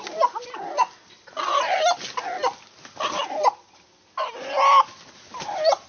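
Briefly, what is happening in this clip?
A rooster squawking in distress while being held and restrained.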